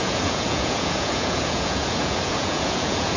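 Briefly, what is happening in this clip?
Small waterfall on a mountain stream, cascading over rock ledges.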